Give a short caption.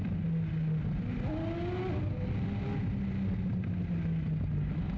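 McLaren 765LT's twin-turbo V8 heard from inside the cabin at highway speed: a loud, steady engine drone over road noise. Its pitch steps up and down.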